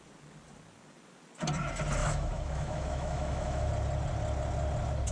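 The 1070 tractor's engine starts about one and a half seconds in and then runs steadily, started so that the newly fitted tachometer cable can be checked.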